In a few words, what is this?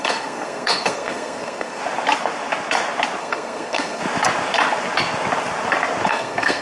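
air rifle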